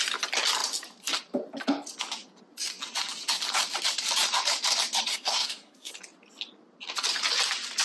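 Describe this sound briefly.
Foil-lined potato chip bags crinkling as they are handled and snipped with scissors into thin strips, in irregular bursts with short pauses.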